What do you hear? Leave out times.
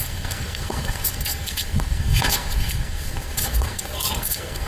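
Tennis rally on a hard court.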